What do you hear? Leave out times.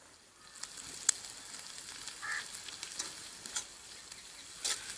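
Sliced onions sizzling in a metal kadai over a fire, with a metal ladle stirring and clacking sharply against the pan.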